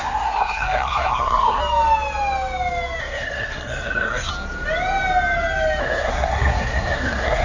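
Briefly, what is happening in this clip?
Sirens of several passing fire-department vehicles sounding at once, overlapping.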